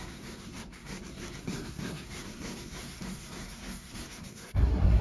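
Hand wet-sanding of single-stage paint with a 1000-grit sanding pad on a truck hood: soft, repeated rubbing strokes as the orange peel is cut down flat. Near the end a steady low rumble starts suddenly and is louder than the sanding.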